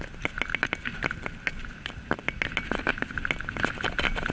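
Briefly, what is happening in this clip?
Mountain bike riding fast down a rough dirt trail, heard from a camera on the bike: constant rattling and clattering of the bike over bumps, with tyre rumble on dirt and wind noise.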